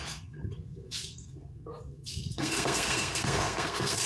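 Gloved punches landing on a hanging heavy punching bag: a few sharp thuds in the second half, the loudest two about a second apart near the end.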